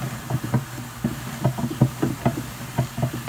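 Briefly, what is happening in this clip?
Hand-cranked drum carder turning steadily, its fine carding cloth combing wool that is fed in by hand. A steady low hum runs under frequent irregular ticks and clicks from the machine and the fibre.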